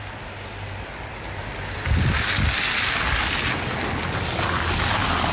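Wind gusting on the microphone: a rushing noise that surges about two seconds in with a couple of low buffeting thumps, eases, then swells again near the end.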